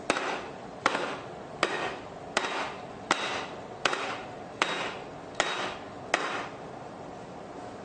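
Round aluminium cake pan full of batter dropped onto a table nine times, about one knock every three-quarters of a second, each with a short metallic ring. This taps out the big air bubbles in the batter before baking.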